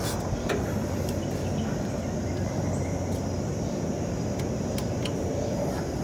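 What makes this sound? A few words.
ambient noise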